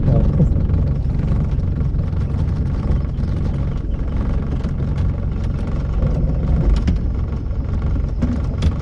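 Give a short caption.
Boat's gasoline engine running steadily, a low drone, as the boat is driven in circles under power.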